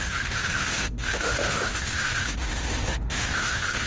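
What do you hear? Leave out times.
Stiff nylon and boar-bristle brush scrubbing rough log faces to clear leftover cement, in quick back-and-forth strokes with short breaks between them.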